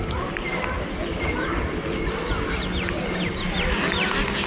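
Birds calling with many short, quick chirps that fall in pitch, scattered through a quiet outdoor background.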